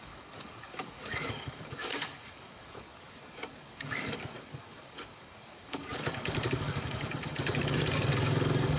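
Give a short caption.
A few scattered knocks and clicks.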